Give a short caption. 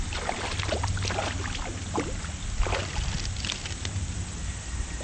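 A hooked trout splashing and thrashing at the pond surface as it is reeled in.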